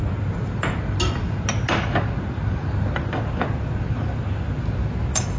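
A metal teaspoon clinking and tapping against a stainless steel wok and glass jars as seasonings are spooned into the stock. There are about eight light clinks in a cluster, the loudest about one and a half seconds in, and one more near the end, over a low steady hum.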